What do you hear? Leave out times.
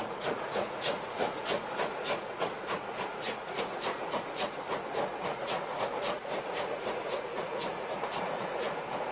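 DB class 23 two-cylinder steam locomotive 23 105 working a passenger train.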